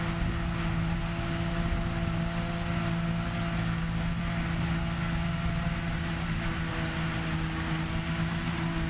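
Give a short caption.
New Holland TM155 tractor working under load, driving a trailed JF forage harvester as it picks up and chops a grass swath, with the tractor and silage trailer running alongside. A steady engine and machine drone with an even low hum that holds unchanged throughout.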